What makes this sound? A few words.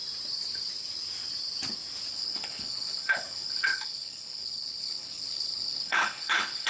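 handsaw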